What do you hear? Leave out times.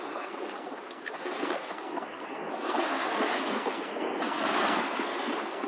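Continuous rushing noise like running water, swelling and easing irregularly.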